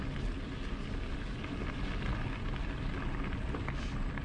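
Steady wind rush buffeting the microphone, mixed with tyre noise from a bicycle coasting down a long grade at speed.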